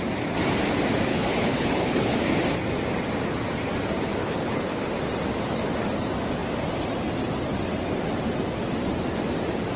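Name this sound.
river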